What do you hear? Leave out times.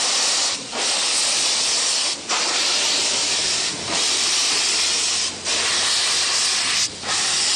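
Santa Fe 3751, a 4-8-4 steam locomotive, pulling away.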